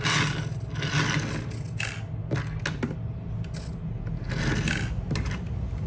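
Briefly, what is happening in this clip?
Small electric motor and drivetrain of a 1/43-scale 4WD RC drift car whirring.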